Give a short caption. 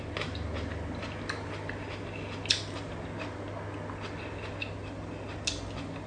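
Scattered small clicks and crackles of a salad being picked through by hand on a glass plate.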